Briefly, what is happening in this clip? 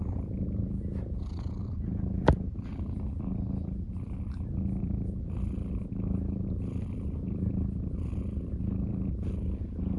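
Munchkin cat purring close up while being stroked, a steady low rumble that goes on throughout.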